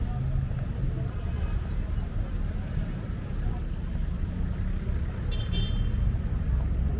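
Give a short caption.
Busy city street traffic: cars and vans running past close by.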